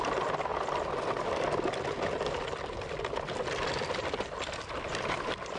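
Plastic toy trucks and loaded trailers rolling over a rough concrete path: a steady grinding rumble of hard plastic wheels, with many small rattles from the toy cars piled in the trailers.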